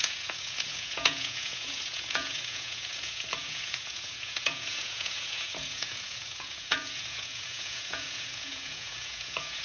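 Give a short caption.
Sliced zucchini, carrot and onion sizzling as they fry in an enamelled cast-iron skillet, a steady hiss.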